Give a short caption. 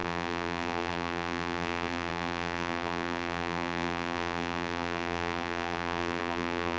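Fast river water rushing and splashing over rocks.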